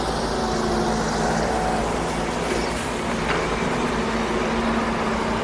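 An engine running steadily at an even speed: a constant mechanical hum with no change in pitch.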